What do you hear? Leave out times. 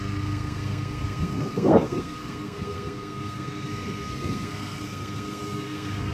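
An engine running steadily.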